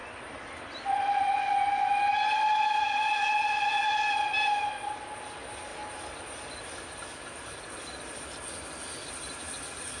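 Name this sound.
steam locomotive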